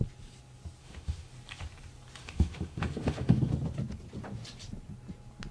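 Kittens scuffling and scampering on a foam floor mat: light paw taps and soft thumps, scattered at first and busiest from about two to five seconds in. The sound cuts out abruptly just before the end.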